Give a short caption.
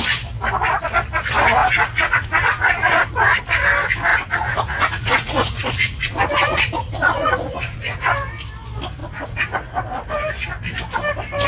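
Short animal calls come and go.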